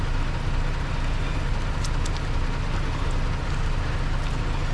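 Steady low mechanical hum, like a running engine, with a few faint clicks about two seconds in.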